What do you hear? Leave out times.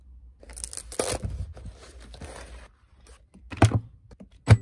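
Paper workbooks being handled.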